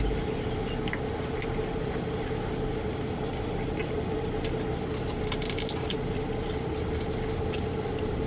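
Chewing and biting into chicken wings: scattered small wet clicks, with a cluster about five and a half seconds in, over a steady hum.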